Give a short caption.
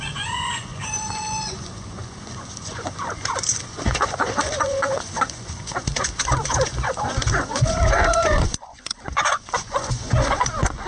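A flock of backyard hens clucking and squawking close by.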